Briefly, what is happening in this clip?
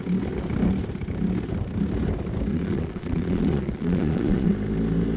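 1963 Evinrude Sportwin 10 hp two-cylinder two-stroke outboard running in a water test barrel.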